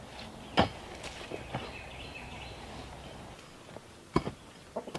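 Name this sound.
pick mattock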